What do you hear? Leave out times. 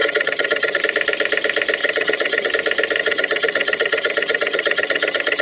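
Small oscillating-cylinder model steam engine running on compressed air, faint, with a rapid, even beat of exhaust puffs at a steady speed.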